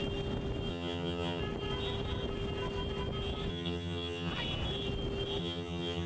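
Motor vehicles running with a heavy low rumble, and a horn held in one steady tone that breaks off briefly about four and a half seconds in.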